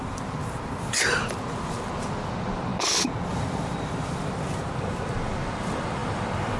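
A man crying: two sharp, breathy sobbing gasps, about two seconds apart, over a steady low background hiss.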